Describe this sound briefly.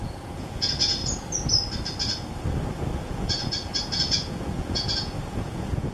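Blue tit nestlings begging with thin, high cheeps as an adult feeds them in the nestbox.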